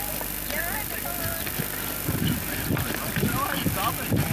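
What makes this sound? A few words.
donkey hooves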